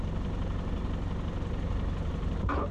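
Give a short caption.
Off-road vehicle's engine idling steadily.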